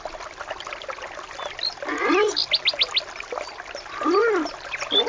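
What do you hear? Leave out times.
Birds chirping and calling.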